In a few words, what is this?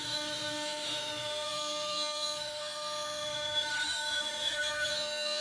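CNC router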